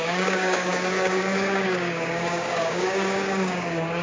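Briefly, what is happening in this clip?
Ryobi battery-powered electric lawn mower running while cutting grass: a steady motor-and-blade hum that dips briefly in pitch several times.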